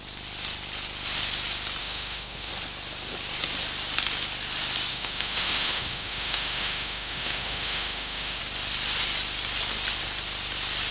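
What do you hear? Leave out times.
Tall grass rustling and swishing as people push through it on foot: a dense, crackly hiss of stems and leaves brushing past.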